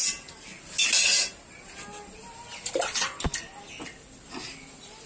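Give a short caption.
Metal cookware clattering: a wok and steel bowls and pots knocking and scraping against each other in irregular clanks.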